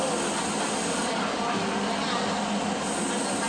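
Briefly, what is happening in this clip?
Train rolling slowly out of a station, heard from inside the carriage at an open door: a steady running rumble of engine and wheels on rail.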